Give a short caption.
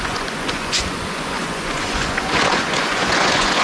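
Tent fabric and poles of a Decathlon Quechua Arpenaz tent being handled during pitching: a few short, louder rustles and knocks as the poles are threaded and the flysheet is moved, over a steady outdoor hiss.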